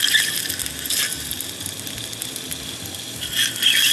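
Masala-coated boiled eggs shallow-frying in a little oil in a stainless steel pan: the oil sizzles and crackles, louder at the start and again about four seconds in, with clicks of a metal spoon against the pan as the eggs are turned.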